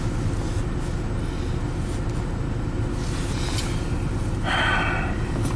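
1998 Toyota Camry's 1MZ-FE V6 idling, heard from inside the cabin, with a misfire on cylinder 4, where a compression test found only 60 psi. A short hiss about four and a half seconds in.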